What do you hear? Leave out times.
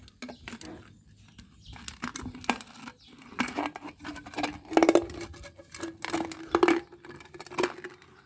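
A ribbed steel rod jabbing, scraping and prying into an emptied aerosol spray paint can. The thin tin crackles and tears open in irregular clicks and scrapes against the concrete.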